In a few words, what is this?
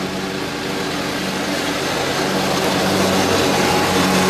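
lawn mower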